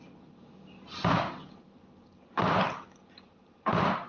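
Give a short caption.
Close-up mukbang eating sounds, as a person eats rice, pork and beans by hand from a steel plate.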